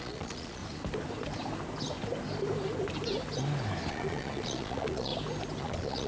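Birds chirping and calling, short high calls scattered throughout, over a steady low hum.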